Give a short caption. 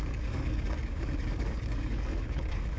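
Radio-controlled car driving fast over asphalt, heard through the camera mounted on it: a steady low rumble of running gear and road vibration.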